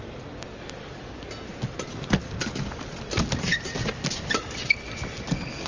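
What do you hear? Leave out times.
Badminton rally in an arena: rackets striking the shuttlecock in quick, sharp hits.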